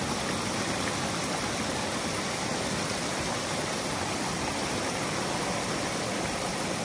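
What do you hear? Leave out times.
Water rushing steadily through a breach opened in a beaver dam, pouring down over the sticks and mud into the channel below as the pond drains.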